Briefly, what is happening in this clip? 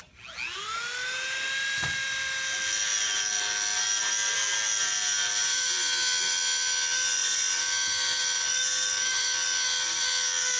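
Dremel rotary tool with a metal grinding wheel spinning up to a steady high whine and grinding the edge of a lawnmower blade with a hiss.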